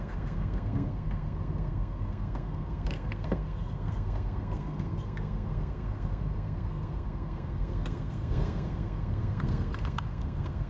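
A steady low mechanical hum with scattered clicks and knocks.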